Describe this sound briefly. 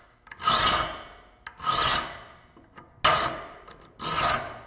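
Saw file rasping across the steel teeth of a hand saw in a vise.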